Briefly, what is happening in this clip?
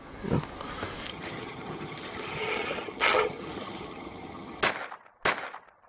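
Handling noise from a .22LR-converted Ruger LC9 pistol as a failure to extract is cleared: a sharp click, rustling and a clack.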